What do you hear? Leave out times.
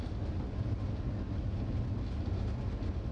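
Tatra T4D tram heard from inside the driver's cab as it runs along the street track.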